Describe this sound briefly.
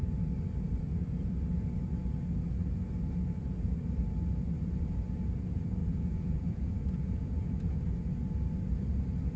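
Inside an Airbus A350-900 cabin while the airliner taxis: the steady low rumble of its Rolls-Royce Trent XWB engines at taxi power and the rolling airframe.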